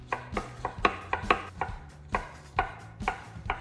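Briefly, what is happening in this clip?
Chef's knife chopping courgette into small dice on a bamboo cutting board.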